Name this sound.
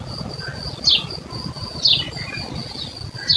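tap water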